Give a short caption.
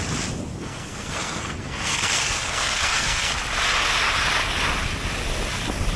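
Wind buffeting a moving camera's microphone as a low rumble.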